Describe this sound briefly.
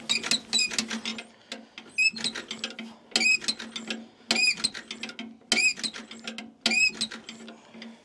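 1950 Farmall Cub's starter cranking its four-cylinder engine in about ten bursts with short pauses, the engine turning over fast but not firing because the ignition switch is still off. Each burst carries a steady starter whine and a repeating high squeak.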